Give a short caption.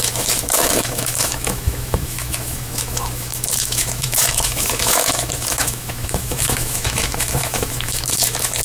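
Baseball card pack wrappers being torn open and handled: irregular crinkling and crackling with tearing of the wrapper.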